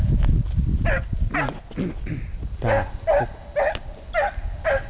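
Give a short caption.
Scent hound baying on a hare's trail.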